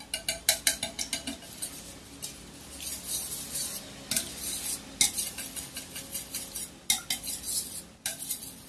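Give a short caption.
Wire whisk beating eggs and milk in a stainless steel bowl, its wires clicking rapidly against the metal.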